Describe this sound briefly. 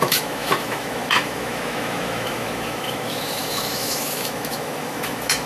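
Knife cutting along a conger eel on a wooden cutting board.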